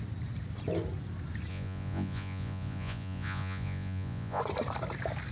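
Fish splashing and thrashing in shallow muddy water trapped in a nylon net, in short scattered splashes, with the loudest flurry near the end.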